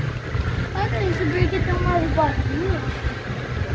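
Voices talking faintly for a couple of seconds, over a steady low rumble.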